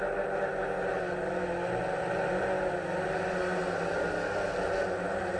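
DJI Phantom quadcopter's electric motors and propellers whining steadily, heard close up from the camera mounted on the drone, the pitch wavering a little about one and a half seconds in.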